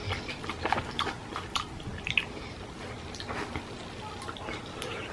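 A person chewing and biting into a chicken wing: faint, scattered small wet mouth clicks.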